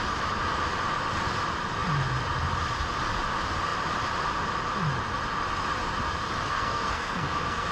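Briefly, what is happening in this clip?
Whitewater rushing and churning around a kayak surfing a standing river wave.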